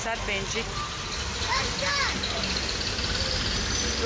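Short bursts of voices with a steady low rumble underneath, like market traffic: two brief voice fragments, the first starting with a short loud peak.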